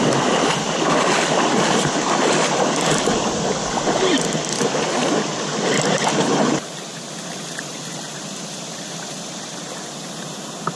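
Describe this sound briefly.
Shallow river water sloshing and splashing right at the microphone, loud and uneven.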